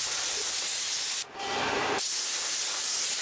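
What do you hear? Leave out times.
Dry ice blaster nozzle firing pellets on compressed air into a car's wheel well.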